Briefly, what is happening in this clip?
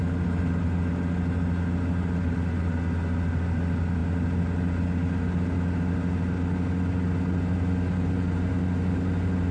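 Thiokol 1404 Imp snowcat's engine running steadily as it drives through deep snow, heard from inside the cab as a loud, even, low drone.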